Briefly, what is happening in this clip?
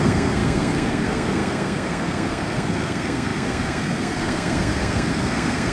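Sea surf breaking and washing up a sandy beach: a steady low rushing of waves that slowly swells and eases.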